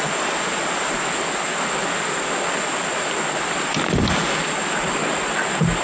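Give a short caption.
Steady, high-pitched insect chorus of crickets or cicadas-like singing insects.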